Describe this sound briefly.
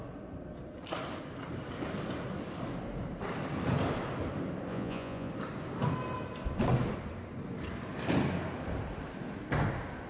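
Ice hockey play: skates scraping and sticks clattering on the ice, with several sharp knocks of the puck and players against the boards.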